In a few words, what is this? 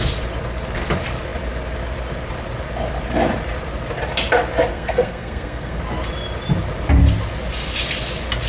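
water tap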